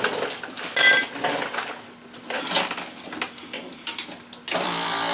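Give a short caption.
Light clicks and handling of small plastic and metal parts.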